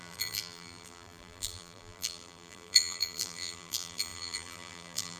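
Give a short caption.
Light, scattered clinks and taps of a spoon against dishes while feeding.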